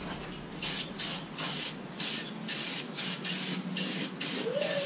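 Aerosol can of Rust-Oleum primer spraying in short repeated hisses, about two a second, starting about half a second in.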